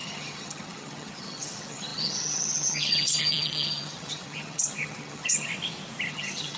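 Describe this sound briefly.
Birds chirping.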